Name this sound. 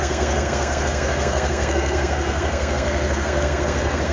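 motorcycle engine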